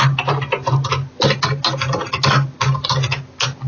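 Typing on a computer keyboard: a quick, uneven run of keystrokes, about six a second, that stops just before the end.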